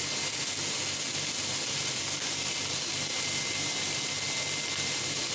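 Broccoli frying in a non-stick pan: a steady sizzle, with two faint light clicks about two and four and a half seconds in.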